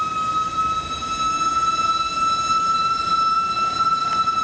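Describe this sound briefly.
Steam locomotive whistle held in one long, steady blast.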